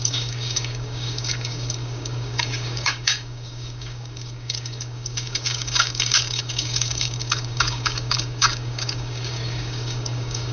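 A small shelf-stable milk carton being worked open by hand: scattered crinkles, tearing and clicks of the carton and its spout, with two sharper clicks about three seconds in, over a steady low hum.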